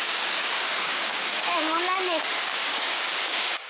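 Steady rushing of flowing water, an even hiss that cuts off suddenly near the end.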